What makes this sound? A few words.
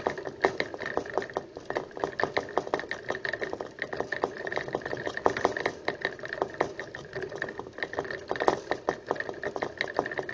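hamster wheel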